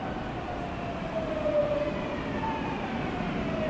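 Tokyu 9000 series train's early Hitachi GTO-VVVF inverter and traction motors whining as it brakes into the platform. Several tones fall slowly in pitch as the train slows, over a steady rumble of wheels on rail.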